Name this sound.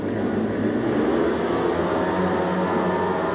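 speedway motorcycle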